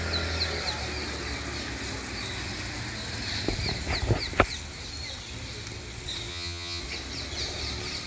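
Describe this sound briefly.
Outdoor ambience.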